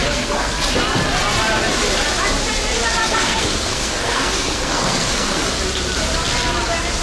Ascolto il tuo cuore, città. I listen to your heart, city. Several chapters **SCROLL DOWN FOR ALL RECORDINGS** - “Outdoor market in the square one year later at the time of covid19”: Soundwalk
“Outdoor market in the square one year later at the time of covid19”: Soundwalk
Chapter CLXIX of Ascolto il tuo cuore, città. I listen to your heart, city.
Friday, April 23rd 2021. Shopping in the open air square market at Piazza Madama Cristina, district of San Salvario, Turin, one year after the same walk on the same date in 2020 (54-Outdoor market in the square); one year and forty-four days after emergency disposition due to the epidemic of COVID19.
Start at 11:27 a.m., end at h. 11: 43 a.m. duration of recording 16’23”
The entire path is associated with a synchronized GPS track recorded in the (kml, gpx, kmz) files downloadable here: